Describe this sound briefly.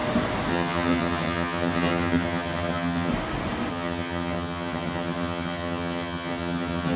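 ÖBB Nightjet sleeping and couchette coaches rolling slowly past along a platform: steady wheel-on-rail rumble with clicks as the wheels cross rail joints and faint high wheel squeals now and then.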